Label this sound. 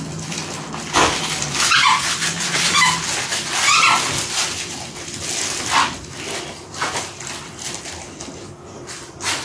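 dog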